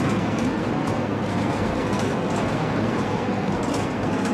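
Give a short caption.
Steady running noise of a gondola cable car in motion, heard from inside the cabin.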